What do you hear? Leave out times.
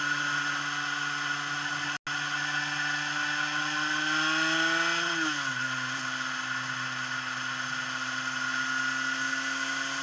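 Superkart's twin-cylinder two-stroke racing engine running at high revs under way, its buzzing note climbing slowly as it pulls.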